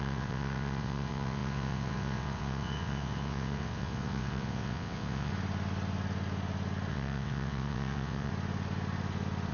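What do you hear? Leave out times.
Tractor engine running at a steady, even speed as the tractor drives along.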